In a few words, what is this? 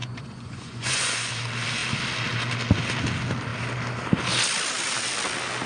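firework spinner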